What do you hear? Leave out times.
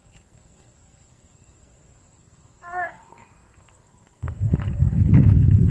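Mostly quiet outdoors.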